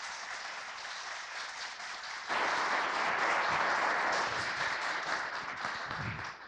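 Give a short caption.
Audience applauding.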